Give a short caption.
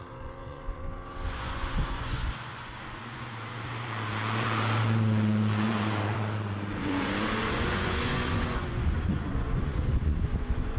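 Cars driving past one after another, engines pulling away under throttle.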